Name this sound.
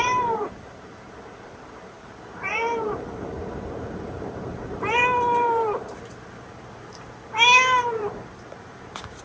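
cat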